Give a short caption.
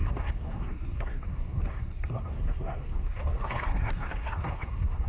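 Wind buffeting the microphone over water lapping against a fishing boat's hull, with scattered short splashes or knocks.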